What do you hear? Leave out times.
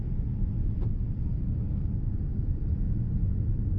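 Airliner cabin noise heard at a window seat on descent: a loud, steady low rumble of engines and rushing air, with a few faint clicks.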